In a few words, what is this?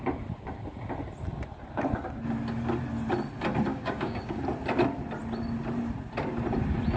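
excavator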